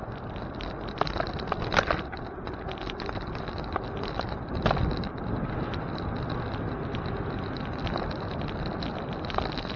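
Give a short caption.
Bicycle being ridden: a steady rushing noise of wind and rolling, broken by irregular sharp clicks and rattles as the bike goes over bumps.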